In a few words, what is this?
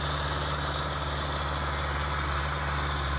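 skid steer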